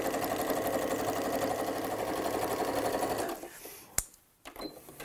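Janome computerised sewing machine running steadily as it sews a straight-stitch seam, then stopping suddenly about three seconds in, followed by a few sharp clicks.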